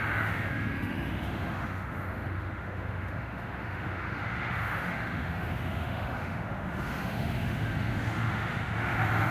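Traffic passing on a nearby road: engine and tyre noise that swells and fades about three times, over a steady low hum.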